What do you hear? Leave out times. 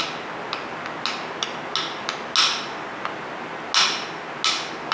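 Metal teaspoon stirring a thick mixture in a ceramic bowl, clinking against the bowl's side at irregular intervals.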